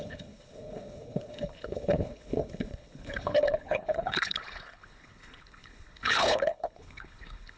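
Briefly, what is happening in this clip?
Muffled water sloshing and gurgling, heard through an underwater camera's waterproof housing.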